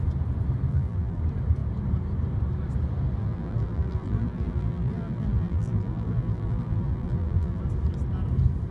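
Steady low rumble of a car heard from inside the cabin, engine and road noise, with a few faint ticks.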